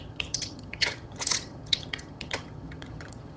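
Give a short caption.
Irregular crackles and small clicks of fingers working at a smartphone's plastic battery pull tabs and the parts around them.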